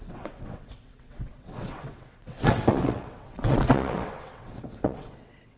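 A bulky carpet-faced truck bed mat being swung and set down into a pickup bed: scuffing and handling noise with a few dull thumps, the two heaviest about two and a half and three and a half seconds in.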